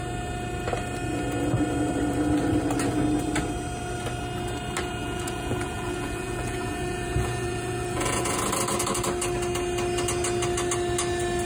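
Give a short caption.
Vertical cardboard baler running through a cycle.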